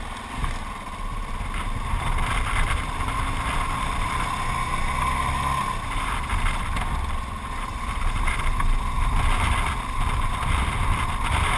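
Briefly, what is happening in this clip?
Yamaha XT660Z Ténéré's single-cylinder engine running steadily while the bike is ridden on a gravel track, with occasional short knocks.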